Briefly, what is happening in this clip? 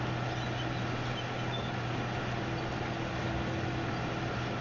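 Crawler bulldozer's diesel engine running steadily while dozing clay, heard from the operator's seat: a loud, low, continuous drone whose pitch shifts slightly a couple of times.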